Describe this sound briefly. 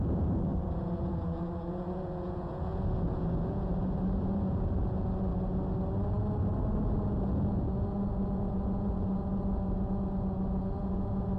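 Blade QX2 AP quadcopter's electric motors and propellers buzzing steadily, heard from its onboard camera.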